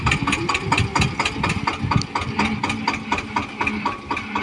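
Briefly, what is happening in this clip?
Eicher 242 tractor's two-cylinder diesel engine chugging under load as it pulls a trolley piled with paddy, a steady pulsing beat of exhaust puffs.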